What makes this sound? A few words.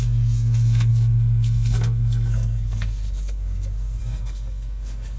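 car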